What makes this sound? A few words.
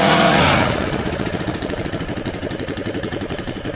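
model aircraft engine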